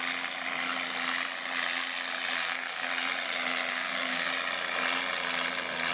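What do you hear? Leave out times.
Massey Ferguson 5200 four-wheel-drive tractor's diesel engine running steadily under load while it pulls a grain drill.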